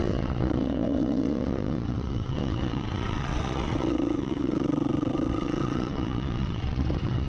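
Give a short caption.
Off-road dirt-bike engines revving and accelerating across several edited clips, with abrupt changes in the sound at each cut. The longest clip, from a camera riding on a bike, has its engine heard close up under a steady rush of noise.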